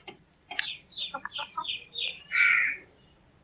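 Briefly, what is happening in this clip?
House crows cawing.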